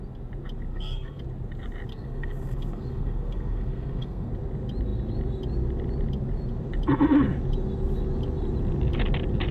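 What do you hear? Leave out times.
Cabin sound of a 2023 Suzuki Dezire with a manual gearbox, driving: a steady low road rumble in which the engine is barely audible. Over it come scattered light rattles from a phone camera knocking against the dashboard and a rosary hitting the dash cam.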